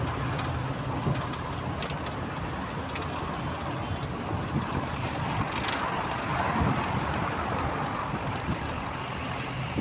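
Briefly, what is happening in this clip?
Steady road-traffic noise: a continuous vehicle engine rumble with road and wind hiss.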